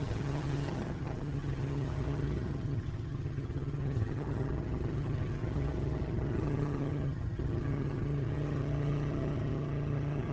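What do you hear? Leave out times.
Yamaha Kodiak ATV engine running under way, a steady low rumble with a whine that rises and falls several times as the throttle changes.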